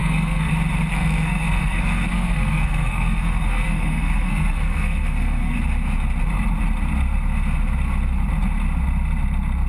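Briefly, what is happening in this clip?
Harley-Davidson Road King motorcycle's V-twin engine running at steady highway cruise under a constant rush of wind and road noise.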